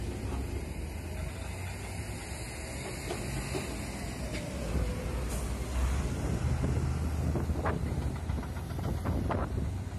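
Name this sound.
excavator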